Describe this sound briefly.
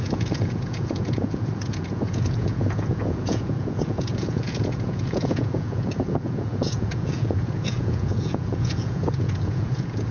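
Car cabin noise while driving on a rough, cracked and patched country road: a steady low rumble of tyres and engine, with frequent small clicks and rattles.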